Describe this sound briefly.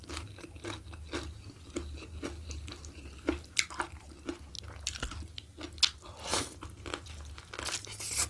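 Close-miked chewing and crunching with many sharp, wet mouth clicks: a person eating spiced beef oxtail and crunchy raw vegetables by hand. A steady low hum runs underneath.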